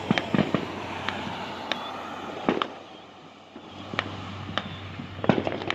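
Fireworks and firecrackers going off out of view: about fifteen sharp bangs and pops at irregular intervals, some in quick clusters, with a quieter spell in the middle.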